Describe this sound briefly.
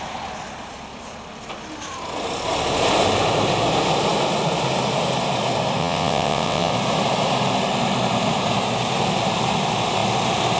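Air-blast sprayer's large fan blowing.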